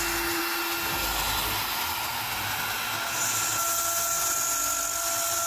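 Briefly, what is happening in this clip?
CNC router spindle whining steadily at high speed as a single-flute upcut spiral bit cuts 3/8-inch cast acrylic.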